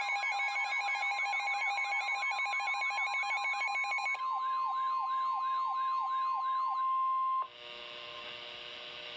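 A Midland NOAA weather radio sounds a severe thunderstorm warning alert: a warbling siren that sweeps up and down about twice a second, over a steady tone near 1 kHz. The siren stops about six and a half seconds in. The steady tone, the broadcast's warning alarm tone, cuts off about a second later, leaving a quieter hum on the open channel.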